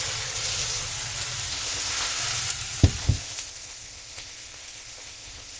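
Hot water sizzling and steaming in a very hot skillet as the pan is deglazed, the hiss slowly dying down. About three seconds in, two dull thumps as the skillet is set down on the glass-top stove.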